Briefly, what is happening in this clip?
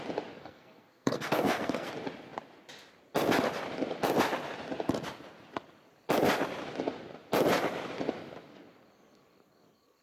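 SkyCrafter 'Snow Flake to Avalanche' Cat 2 medium-noise firework barrage firing shot after shot.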